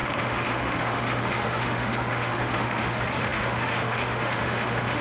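Antique Champion post drill press running under line-shaft belt power: a steady mechanical hum with a low tone, and its gears making a little noise as a run of light, rapid ticks.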